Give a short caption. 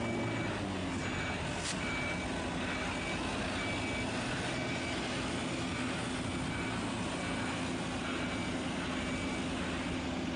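Heavy diesel engines of a hydraulic excavator and a tipper truck running steadily.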